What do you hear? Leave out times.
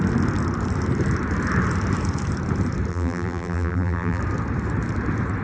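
Wind buffeting the phone's microphone: a steady, low, uneven rumble.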